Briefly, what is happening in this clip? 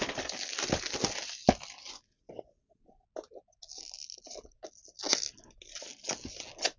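Plastic DVD case and its wrapping being handled.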